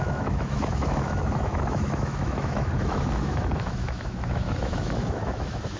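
Strong wind buffeting the microphone over water splashing against a boat's hull, a loud steady rushing noise.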